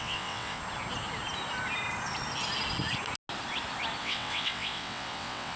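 Outdoor ambience with a steady background hiss and many small birds chirping. The sound drops out for an instant a little past halfway, and two sharp clicks follow about a second later.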